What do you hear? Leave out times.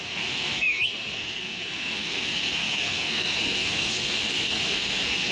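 Creek water rushing steadily down rock cascades into churning pools, an even hiss.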